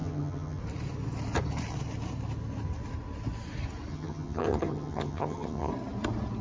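Daikin mini-split outdoor unit running steadily in heating mode on its first start-up, a low hum. A few short handling knocks come about one and a half seconds in and again around four and a half seconds in, as the manifold gauge is picked up.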